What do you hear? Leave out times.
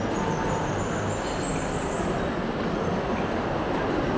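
Steady background noise of a busy indoor shopping mall: crowd murmur over a constant low rumble.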